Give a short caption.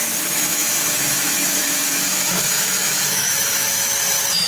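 Power drill spinning a metal rod held in two pillow-block bearings: a string of short trigger pulls, each rising and falling in pitch.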